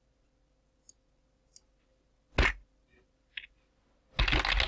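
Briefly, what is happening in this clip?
Computer keyboard typing.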